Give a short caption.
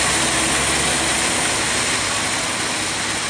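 Diesel engines of heavily loaded log trucks running under load as they pass.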